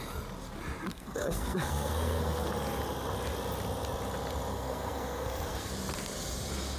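Car engine running steadily at low revs as the car drives slowly through snow, with two short louder sounds about one and one and a half seconds in.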